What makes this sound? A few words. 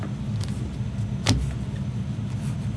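clicks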